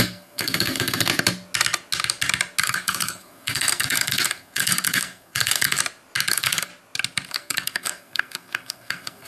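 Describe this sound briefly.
Ducky One 2 Mecha Mini 60% mechanical keyboard with Cherry MX Silver linear switches and thick PBT keycaps being typed on as a sound test. It starts as clusters of separate key presses.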